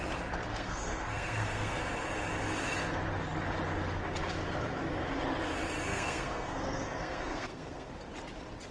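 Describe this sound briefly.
Wind and road noise from riding a bicycle down a street.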